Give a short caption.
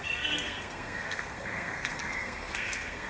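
Crows cawing several times.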